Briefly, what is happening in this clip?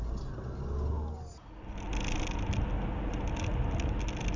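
Police siren wailing in slow rising and falling sweeps.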